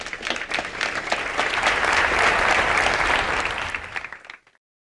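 Audience applauding. The clapping swells over the first two seconds, then dies away and cuts off about four and a half seconds in.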